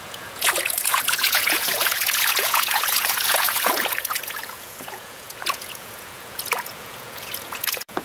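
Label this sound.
water splash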